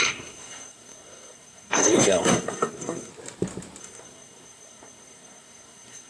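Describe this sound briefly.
Steel lug nut and washer clinking as they are taken off a newly installed wheel stud in an axle hub flange: two bouts of clatter.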